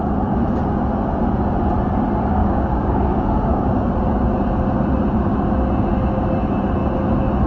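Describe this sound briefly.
Dubai Metro train running between stations, heard from inside the carriage: a steady rumble of wheels on the rails with a faint whine.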